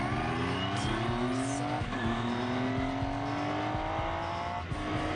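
Triumph Daytona 675 inline-three engine accelerating hard. The revs climb, then drop at an upshift about one and a half seconds in, climb again, and drop at a second upshift about four and a half seconds in. Wind rush runs under it.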